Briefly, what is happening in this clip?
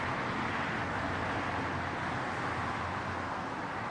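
Steady rushing noise of highway traffic, even and continuous.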